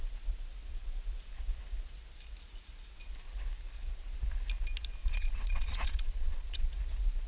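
Metal carabiners of a climbing quickdraw clinking and jingling as a hand grabs it, a quick cluster of sharp clinks with a little ringing about four and a half to six and a half seconds in, over a low wind rumble on the microphone.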